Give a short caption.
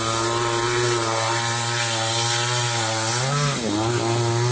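Engine-driven saw cutting teak wood, the engine running steadily and its pitch dipping and recovering several times as the blade takes load in the cut.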